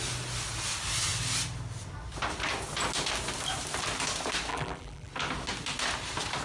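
Large sheet of adhesive vinyl wrap film crinkling and crackling in irregular sharp bursts as it is handled and wetted. A spray hiss from a hand pump sprayer stops about one and a half seconds in.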